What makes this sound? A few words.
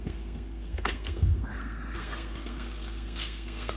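miniature handling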